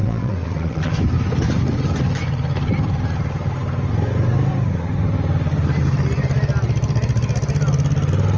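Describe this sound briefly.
Honda CB500F's parallel-twin engine running at low speed.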